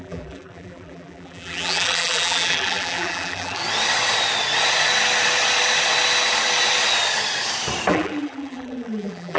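Handheld wood trimmer (compact router) switched on about one and a half seconds in, spinning up with a rising whine, then running at high speed as it rounds over the edge of a board. It is switched off near the end and winds down with a falling tone, followed by a sharp knock.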